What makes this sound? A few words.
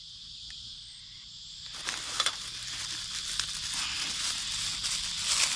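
plastic bag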